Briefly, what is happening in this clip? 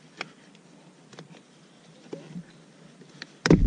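Handling noise as an aluminum pedal cover is pushed onto a car's brake pedal: light scattered clicks and rubbing.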